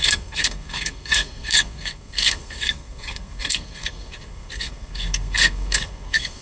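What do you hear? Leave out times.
Large metal bar clamp being adjusted by hand.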